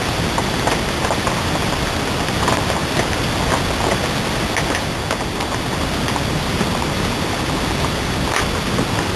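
A few faint clicks from hands working a birch bark knife sheath and a red-handled Mora knife, then one sharp click near the end as the knife is pushed into the sheath. A steady hiss runs underneath.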